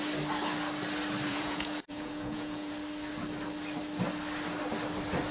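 Steady fan-like hum with a constant low tone and a few faint knocks. It drops out for an instant about two seconds in.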